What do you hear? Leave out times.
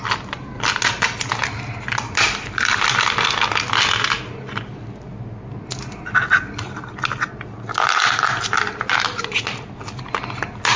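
Plastic candy packaging crinkling and tearing as a small mint-candy pack is unwrapped, in several separate bursts. Sharp clicks and taps of hard plastic fall between them.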